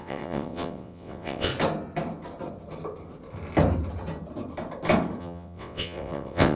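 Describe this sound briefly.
Irregular knocks and clatters of hard objects handled against a washing machine's open sheet-metal cabinet: about seven sharp knocks spread out.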